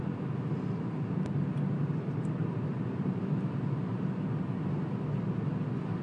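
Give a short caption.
Steady road and engine noise of a car cruising on a highway, heard from inside the car: an even low rumble of tyres and engine with a faint steady whine over it.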